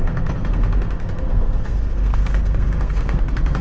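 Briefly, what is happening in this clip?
Iveco Crossway bus driving, heard from the driver's seat: a steady low engine and road rumble, with fast, irregular clusters of rattling clicks over it.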